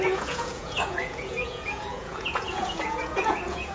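A flock of young chickens peeping and clucking as they feed, many short calls overlapping, high peeps mixed with lower clucks.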